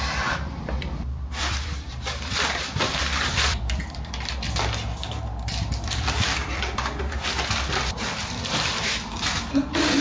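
Inflated foil letter balloons crinkling and rustling as they are handled and strung together, with scattered small clicks and a louder burst of rustling about nine and a half seconds in.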